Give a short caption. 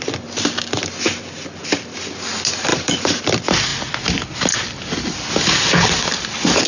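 Hands squeezing and kneading slime.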